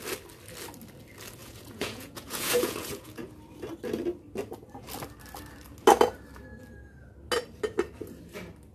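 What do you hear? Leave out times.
Baby Safe LB007 slow cooker's white inner pot and glass lid being handled, giving a series of clinks and knocks against the cooker body.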